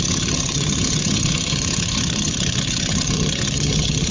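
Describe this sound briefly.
Impact gun hammering on the forcing bolt of a bearing press, pushing the old front wheel bearing out of the steering knuckle.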